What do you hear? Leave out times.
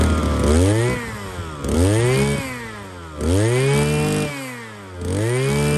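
Mitsubishi TL33 33 cc two-stroke brushcutter engine revved over and over, about a dozen times.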